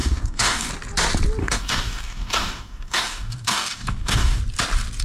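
A wooden stick beating a pile of dried bean pods spread on a tarp, threshing out the beans: sharp, even smacks, a little under two a second.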